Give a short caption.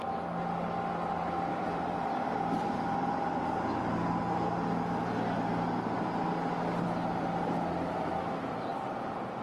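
Red Hen diesel railcar's engine running as the railcar pulls away and passes close by, with a steady whine over the engine's drone.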